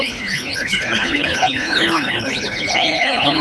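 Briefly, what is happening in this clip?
Many caged white-rumped shamas (murai batu) singing at once, a dense overlapping chorus of quick whistles and chatter.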